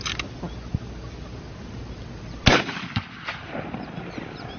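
A single rifle shot, one sharp crack a little over halfway through with a brief tail after it.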